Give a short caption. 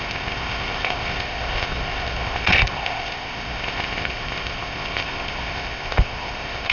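Off-road motorcycle engine running steadily at low trail speed, with sharp knocks and clatters as the bike jolts over rough ground.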